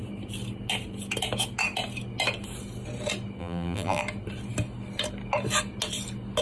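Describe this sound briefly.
A metal knife blade scraping and tapping inside a food chopper bowl, an irregular run of sharp clicks and short scrapes as thick black garlic paste is scraped out.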